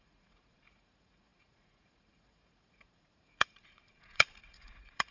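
Three sharp knocks a little under a second apart, after a few seconds of near quiet.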